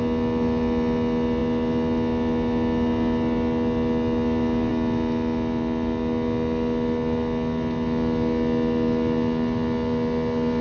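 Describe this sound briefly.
Airliner's jet engines at takeoff thrust heard from inside the cabin: a loud, steady drone with several steady tones over a low rumble as the plane lifts off and climbs.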